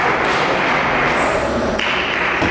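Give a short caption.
Table tennis ball being struck back and forth with rackets and bouncing on the table in a rally, a series of short sharp ticks over steady hall chatter.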